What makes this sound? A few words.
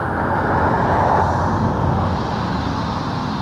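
road traffic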